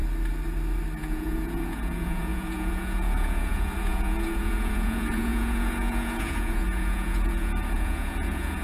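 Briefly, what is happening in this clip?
Ford Focus XR5 Turbo's turbocharged five-cylinder engine pulling hard under load, heard from inside the cabin.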